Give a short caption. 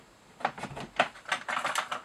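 Light clicks and rustles of small tools and materials being handled on a fly-tying bench, coming in irregular bunches.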